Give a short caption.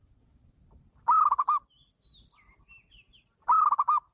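Zebra dove (perkutut) cooing.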